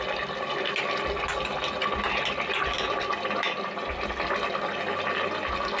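Mutton and its juices bubbling and sizzling in an open pressure cooker on the flame, under freshly added yogurt. A steady sizzle with scattered sharp pops.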